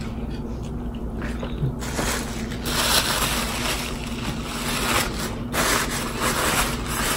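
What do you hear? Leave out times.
Chewing a bite of hot sausage in a soft bun, with faint wet mouth clicks.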